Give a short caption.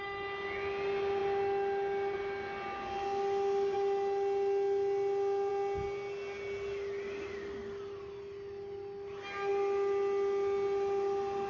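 CNC wood router running, its spindle giving a steady high whine while the cutter routes grooves into a board.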